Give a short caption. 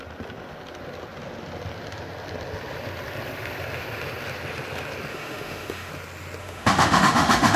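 A model train running on a layout, faint and slowly growing louder.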